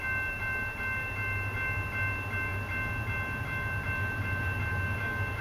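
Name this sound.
crossing bell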